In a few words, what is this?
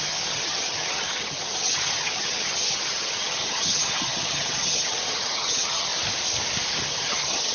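spray gun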